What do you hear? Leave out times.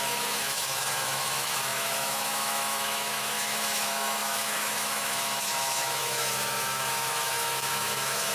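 Petrol brush cutter engine running steadily at cutting speed, with a high-pitched note as it cuts through dense weeds. A few sharp ticks stand out, as the cutting head strikes stems.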